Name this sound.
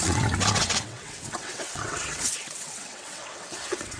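lion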